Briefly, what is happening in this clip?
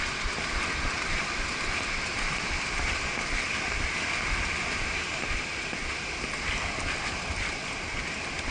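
Hoofbeats of a ridden horse moving fast over packed wet beach sand, with wind rushing and buffeting over the microphone.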